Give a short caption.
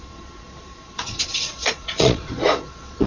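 Beech boards being handled on the mitre saw table.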